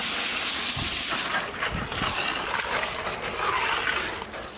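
Granulated brown sugar pouring from a bowl into a pot of hot pomegranate juice: a rushing, hissing pour for about the first second and a half. Scattered light knocks follow as a ladle stirs the pot.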